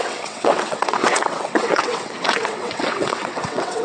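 Footsteps of a person walking, a series of uneven steps, with faint voices in the background.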